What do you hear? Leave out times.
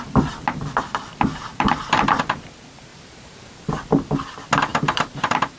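Marker writing on a whiteboard: clusters of short squeaks and taps as the tip strokes across the board.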